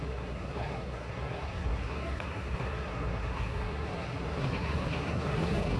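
Small motorcycle engine approaching along the road, growing louder over the last couple of seconds, over a steady low rumble.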